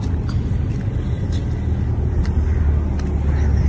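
Steady low rumble of outdoor background noise, with a few faint ticks.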